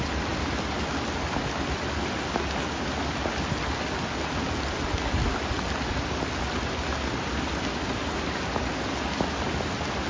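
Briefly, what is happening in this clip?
Steady even hiss like falling rain, with faint scattered ticks.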